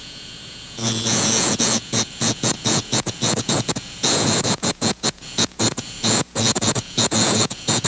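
Dental handpiece spinning an abrasive disc, grinding down a bisque-baked porcelain crown to reshape its contour. The scratchy grinding over a steady motor whine starts about half a second in and cuts in and out many times.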